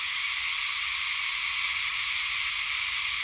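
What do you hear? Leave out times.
Steady insect chorus: a continuous high buzz that holds at one level with no break or change in pitch.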